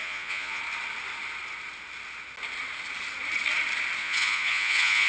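Ice skates scraping and carving across the rink ice, a steady hiss that fades a little and then swells toward the end, with a few sharp clacks of hockey sticks and puck.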